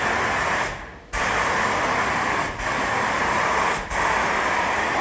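Gravity-feed HVLP spray gun spraying paint: a steady hiss of air and atomised paint that breaks off briefly about a second in and dips twice more between passes.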